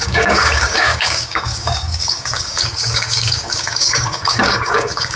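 Pea and mushroom curry simmering in a kadhai, its thin gravy bubbling faintly while a spoon stirs it, with a few light clicks of the spoon against the pan.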